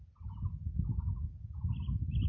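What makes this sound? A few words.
bird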